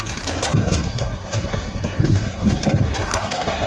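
Footsteps on a brick-paved street, short clicks and thuds in quick succession, with indistinct voices in the background.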